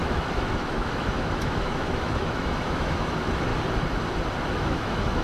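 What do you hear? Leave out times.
Steady in-flight cockpit noise of a Cessna Citation Bravo business jet: the rush of air over the airframe blended with the even drone of its twin turbofan engines, with a faint steady whine above.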